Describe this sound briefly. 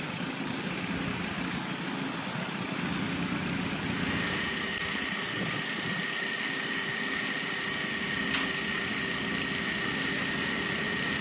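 Engine of construction machinery running steadily, a continuous low hum.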